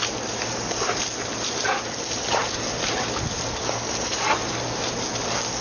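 Garden-hose water spraying onto wet concrete with a steady hiss, while a dog snaps at the stream and gives a few short whimpers and yips.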